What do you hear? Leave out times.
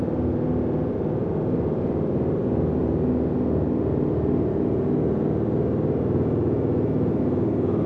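Experimental drone soundtrack: a dense, steady low rumble like a running engine.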